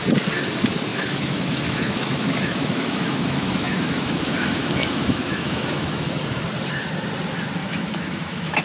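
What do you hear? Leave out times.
Someone climbing into a truck cab and handling things inside: scattered knocks and clicks.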